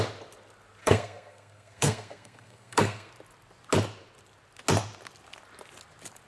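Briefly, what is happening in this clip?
Heavy, thick-bladed Schrade Bolo machete chopping into a standing tree trunk.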